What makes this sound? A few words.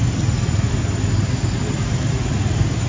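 rumble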